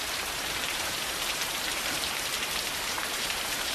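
Heavy rain falling steadily, an even, unbroken wash of drops.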